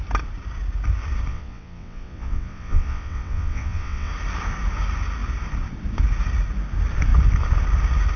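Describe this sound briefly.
Skis sliding and scraping over groomed snow, an uneven hiss that swells and fades with each turn, over a steady low rumble of wind on the camera's microphone. A few sharp clicks break in here and there.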